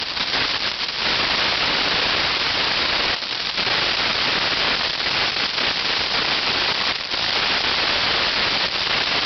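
Steady static-like hiss, briefly dipping about three and six and a half seconds in.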